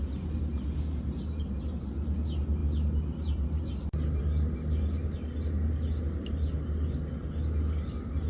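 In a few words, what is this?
water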